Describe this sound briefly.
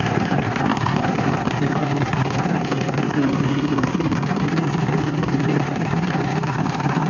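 Junior dragster single-cylinder engines idling steadily.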